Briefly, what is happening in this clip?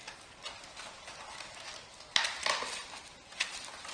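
Shattered ceramic fragments from a bullet-struck armour plate crunching and rattling inside the plate's cover as it is handled and squeezed, with pieces clinking and spilling onto a hard surface. After a quieter start of light handling clicks, the crunching comes in repeated bursts.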